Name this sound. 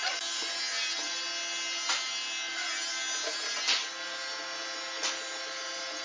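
woodworking machine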